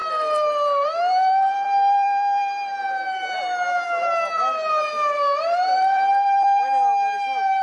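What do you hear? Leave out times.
A siren wailing in a repeating cycle.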